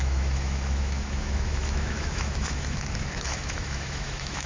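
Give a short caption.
Rain dripping through the rainforest canopy, with scattered sharp drops ticking on leaves and a low rumble from a hand-held phone microphone.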